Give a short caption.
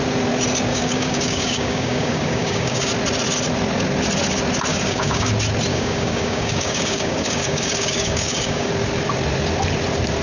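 Irregular scraping and rubbing of a thin rod or hand tool worked against a truck radiator core during cleaning, with a few sharp clicks. A steady hum runs underneath.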